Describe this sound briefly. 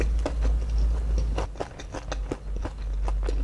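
Close-miked chewing of crispy fried chicken and rice eaten by hand: irregular crunches, bites and mouth clicks.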